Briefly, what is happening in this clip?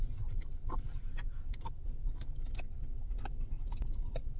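Close-miked chewing of a sauce-dipped breaded chicken finger.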